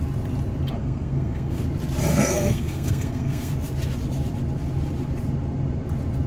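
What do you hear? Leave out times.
Steady low rumble of an idling car engine.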